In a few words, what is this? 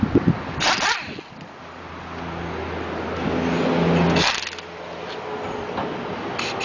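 impact wrench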